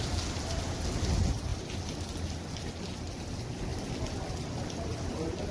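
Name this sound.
rain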